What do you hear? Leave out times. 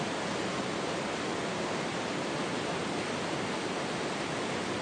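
Small mountain-stream waterfall tumbling over rocks into a pool: a steady rush of white water.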